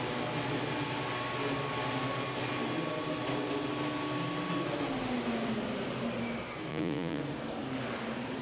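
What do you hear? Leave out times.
Large 1:5 scale Bell 430 radio-controlled model helicopter hovering low and settling onto its pad, its rotor and drive giving a steady whine.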